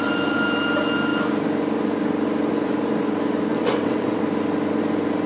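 Steady machine hum, like a running appliance. A light clink near the start rings on as a thin tone for about a second and a half, and a single click comes about three and a half seconds in.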